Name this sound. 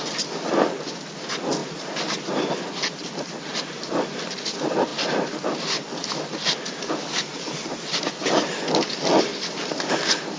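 footsteps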